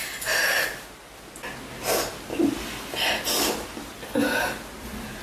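A woman breathing hard in a string of short, sharp breaths and gasps, about eight over a few seconds, some with a faint catch of voice.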